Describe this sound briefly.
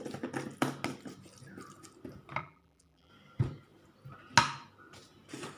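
Plastic spatula stirring and pressing a moist minced pork and vegetable filling in a bowl: irregular squelching and scraping strokes, with a few sharper knocks.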